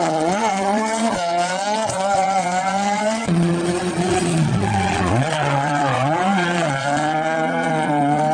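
Opel Kadett rally car's engine revving hard, its pitch climbing and dropping again and again as the driver accelerates, shifts and lifts through corners. The sound changes abruptly about three seconds in, where two passages are joined.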